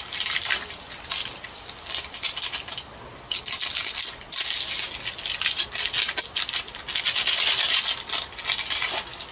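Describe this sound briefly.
Ramen seasoning powder being shaken out of foil sachets into a pot.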